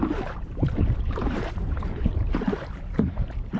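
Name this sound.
canoe paddling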